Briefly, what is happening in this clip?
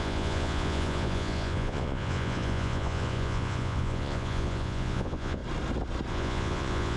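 Honda Super Cub C125's single-cylinder four-stroke engine and exhaust while riding.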